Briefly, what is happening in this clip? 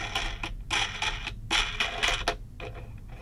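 Wing nut being spun by hand down the threaded centre shaft of a vibrating case tumbler, inside its plastic bowl.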